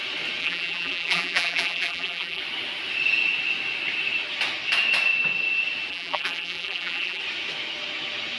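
Steady running noise of workshop machinery with a high whine that comes and goes. Over it are short runs of clicks from keys pressed on a CNC control keypad, about one and a half seconds in and again about four and a half seconds in.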